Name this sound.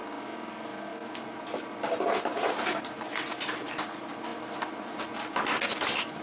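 plastic packaging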